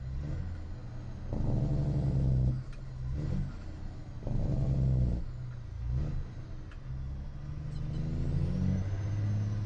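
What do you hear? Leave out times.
Straight-piped 550 Cat diesel engine of an old Western Star truck, heard from inside the cab while driving. Its pitch rises and falls.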